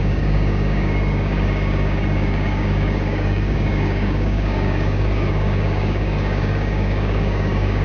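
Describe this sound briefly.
Kubota compact tractor's diesel engine running at a steady pace as the tractor drives, heard from the operator's seat.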